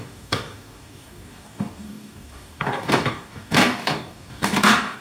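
Hard plastic parts of an Idealife IL-222 food processor knocking and clicking as the lid and food pusher are fitted into place: one knock about half a second in, then a quick run of knocks from about three to five seconds in, the last two the loudest.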